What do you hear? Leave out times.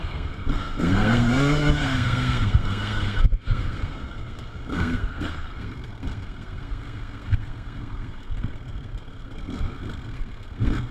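Dirt bike engine heard close up from the bike, revving up and easing off again and again as the throttle is worked around the track, its pitch rising and falling. Knocks and clatter from the bike running over rough ground throughout.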